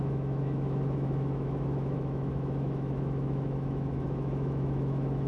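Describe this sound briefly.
Robinson R44 helicopter's piston engine and rotors running steadily, heard from inside the cabin as a constant droning hum with a strong low tone.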